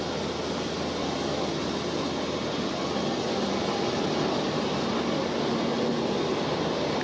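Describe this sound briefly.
Airbus A320-232 jet engines (IAE V2500 turbofans) landing.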